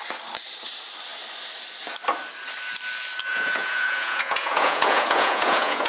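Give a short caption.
Power tool cutting through a car body's sheet-metal floor, a loud high-pitched rushing noise in several long cuts with brief stops between them.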